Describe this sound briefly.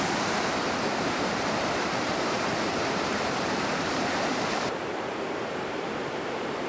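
Fast glacial river rushing over stones in a steady flow of water noise.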